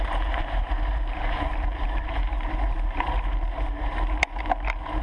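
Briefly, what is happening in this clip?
Mountain bike rolling over a gravel track, heard from a camera mounted on the bike: a steady rush of wind on the microphone with a low rumble, over a constant patter of small ticks and rattles from the tyres on gravel.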